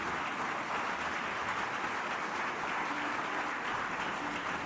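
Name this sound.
audience applause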